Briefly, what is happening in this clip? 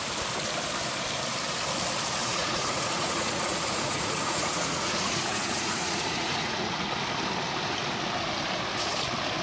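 Mountain stream spilling down a small cascade over mossy rocks, a steady rush and splash of water.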